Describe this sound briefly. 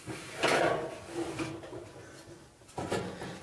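Handling noise of a dryer's drive belt being worked around the motor pulley and under the spring-loaded idler pulley.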